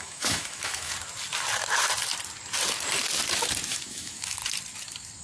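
Dry leaves and twigs rustling and crackling underfoot in short, irregular bursts, with a sharp click about three-quarters of half a second in.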